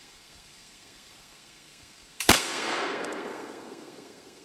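Pedersoli flintlock pistol firing once, a .45 round ball over a 30-grain FFF black powder charge. A smaller crack from the lock and priming pan comes a split second before the loud report, which echoes through the woods and dies away over about two seconds.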